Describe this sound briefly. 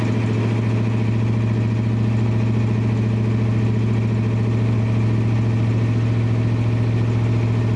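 A 1980 Chevrolet 454 big-block V8 idles steadily, warming up after a frigid cold start, heard from beside the tailpipe.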